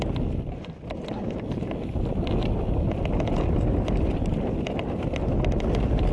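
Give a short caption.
Orbea mountain bike riding down a dry dirt singletrack: tyres crunching steadily over fallen leaves and dirt, with a constant clatter and rattle as the bike bumps over roots and stones.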